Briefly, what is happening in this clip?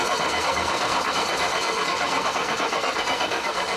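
A Mercedes W123 230E's four-cylinder petrol engine being cranked by its starter motor with a steady pulsing rhythm, turning over without firing.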